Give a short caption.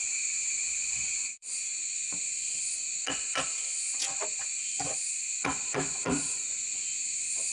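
A steady, high chorus of insects, breaking off for an instant several times. Over it come sharp knocks and taps of tool work on bamboo, singly and in quick clusters of two to five.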